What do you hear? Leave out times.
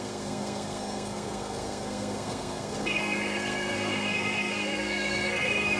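A steady low hum.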